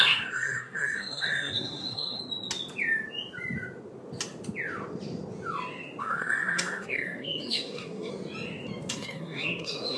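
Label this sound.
shama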